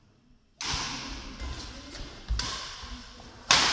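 Badminton rackets striking a shuttlecock in a rally: about three sharp smacks a second or two apart, the first nearly a second in and the loudest near the end, each ringing on in the hall.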